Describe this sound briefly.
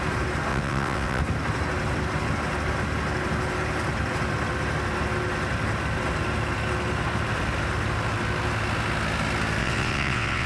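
Older tractor's engine running steadily while under way, heard from the driver's seat close behind its upright exhaust stack.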